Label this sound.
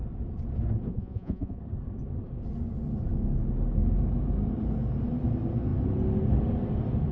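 truck engine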